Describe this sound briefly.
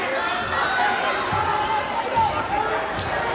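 Basketball dribbled on a hardwood gym floor, a run of short bounces, under the chatter and shouts of a crowd, all echoing in the gymnasium.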